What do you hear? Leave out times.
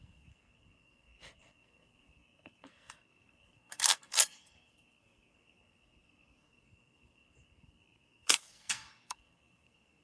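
Rifle firing five suppressed shots of 5.45x39 subsonic ammunition through an RMS2 HOPAII suppressor.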